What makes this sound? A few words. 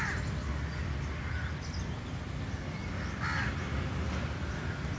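bird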